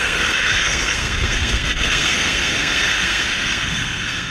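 Rushing wind buffeting the camera microphone as a tall chain swing ride sweeps riders through the air. It swells in, holds loud, and fades near the end.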